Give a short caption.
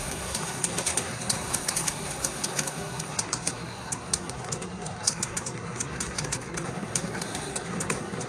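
Tractor diesel engine idling steadily: a constant hum with fast ticking over it.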